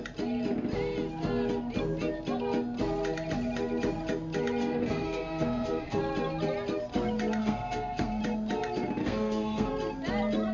neoscenes: solid-state hurdy-gurdy